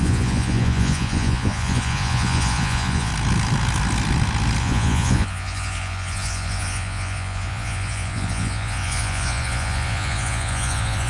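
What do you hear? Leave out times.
Zetor 16145 tractor's six-cylinder diesel engine running steadily as it works a field.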